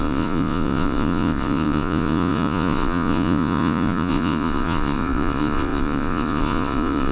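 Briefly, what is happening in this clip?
Onboard sound of a racing kart's engine running at speed, its revs rising and falling as the kart accelerates and slows through the corners, over a steady hiss from the wet track.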